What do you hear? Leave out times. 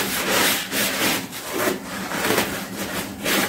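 Dry paper towels rustling and crumpling as they are handled: a faint, irregular rustle.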